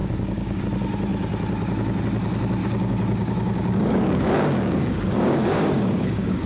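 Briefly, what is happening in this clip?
Honda RC51's 999 cc V-twin engine idling steadily.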